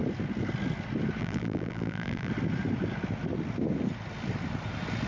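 Small crawler bulldozer's diesel engine running under load as the blade pushes dirt, with an uneven, pulsing low sound.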